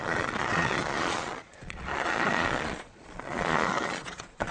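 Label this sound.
skis on snow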